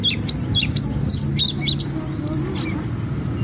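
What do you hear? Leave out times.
Orange-bellied leafbird (cungkok) singing.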